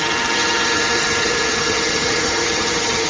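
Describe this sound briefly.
Table-mounted wood router running at full speed with a loud, steady high whine. A 1/8-inch round-over bit is rounding over the edges of small wooden rails.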